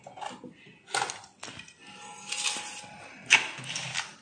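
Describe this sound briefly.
Kitchen knife cutting peeled raw potatoes.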